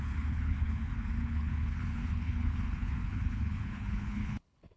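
Steady road traffic rumble from a nearby street, which cuts off abruptly about four seconds in.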